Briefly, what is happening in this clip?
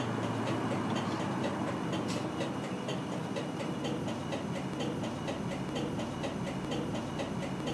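A steady, machine-like rushing noise with a fast, even run of soft ticks through it, easing slightly in level. It is a mechanical texture within a piano-and-percussion piece.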